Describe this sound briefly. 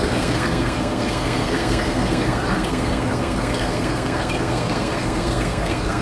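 Water circulating in a saltwater reef aquarium: a steady trickle with many small, irregular drips and bubble pops over a steady low hum.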